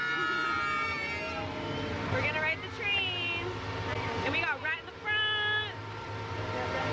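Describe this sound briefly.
Several children's high voices calling out long, drawn-out greetings in three stretches, over the steady low hum of a ride train's engine.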